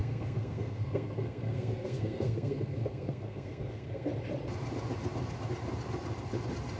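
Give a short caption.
Passenger train running along the track, heard from inside the coach at an open barred window.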